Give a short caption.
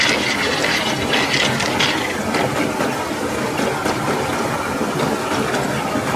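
Steady rush of flowing river water.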